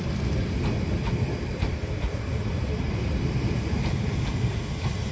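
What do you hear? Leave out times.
Class 350 Desiro electric multiple unit running past along the platform: a steady, heavy rumble of wheels on rails.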